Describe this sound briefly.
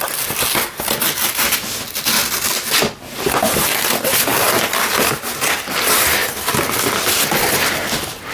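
A cardboard shipping box being opened by hand: flaps pulled back and scraping, with plastic wrapping and packing paper rustling and crinkling, and irregular handling knocks and scrapes throughout.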